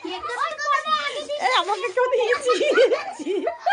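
Several children's voices shouting and giggling at once, high and excited, overlapping throughout.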